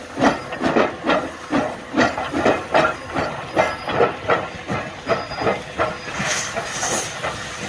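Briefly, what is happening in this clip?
Soviet class L (Л-2331) 2-10-0 steam locomotive hissing steam.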